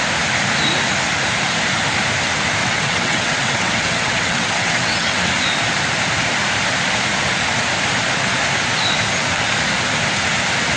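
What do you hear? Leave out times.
A steady, even rushing noise that holds one level throughout.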